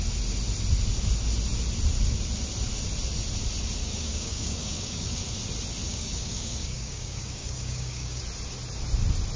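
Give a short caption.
A chorus of cicadas: a steady, dense high-pitched buzz like a hiss. Low rumbles swell underneath a few times.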